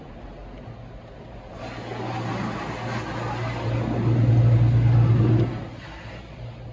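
Mark VII SoftTouch XT in-bay automatic car wash spraying water onto the car, heard from inside the cabin. A hiss of spray builds about two seconds in over a steady low hum, is loudest for a second or so near the middle, then drops away.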